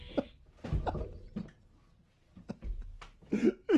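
Men laughing and breathing in short bursts, with a few knocks and rustles of movement; a brief quiet gap a little after two seconds in, then laughter builds again near the end.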